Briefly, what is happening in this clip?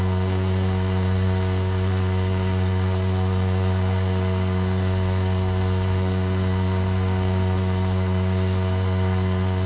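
Steady electrical mains hum with a buzzy edge, unchanging, with no other sound heard over it.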